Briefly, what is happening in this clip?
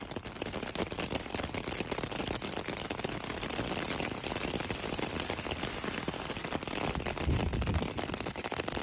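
Heavy rain falling, its drops hitting close to the microphone as a dense, steady crackle of tiny impacts.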